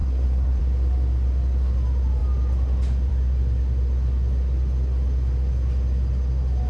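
Steady low rumble of cabin noise inside a moving elevated train, the Palm Jumeirah monorail.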